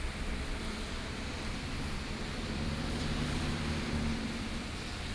Taoyuan International Airport - in the Airport
in the Airport